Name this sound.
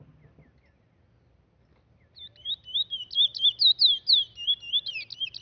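seed-finch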